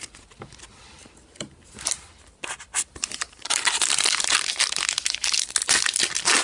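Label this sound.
card pack wrapper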